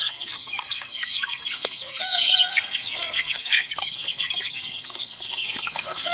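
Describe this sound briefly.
A penned flock of chickens calling, with constant, dense high-pitched peeping and cheeping.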